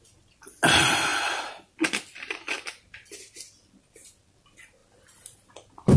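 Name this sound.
person eating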